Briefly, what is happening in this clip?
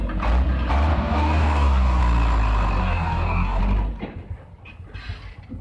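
Loaded diesel dump truck's engine pulling hard across soft ground, loud and low.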